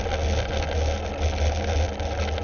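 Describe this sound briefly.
A mountain bike rolling along a paved street, heard from the rider's camera: a steady rush of wind buffeting the microphone.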